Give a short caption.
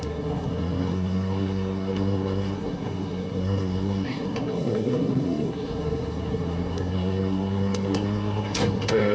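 Car engine and cabin noise heard from inside a car creeping along in slow traffic, the engine pitch rising and falling a little with the throttle.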